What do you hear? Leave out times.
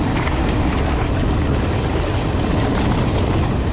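Wind buffeting an action camera's microphone and tyres rolling over a dirt and grass trail as a mountain bike is ridden at speed, a steady loud rumble with a few faint rattles.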